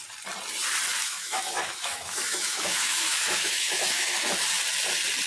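Chopped mixed vegetables sizzling loudly in hot oil in an aluminium kadhai as they are sautéed, the hiss setting in about half a second in. A metal spatula scrapes and knocks against the pan again and again as the vegetables are stirred.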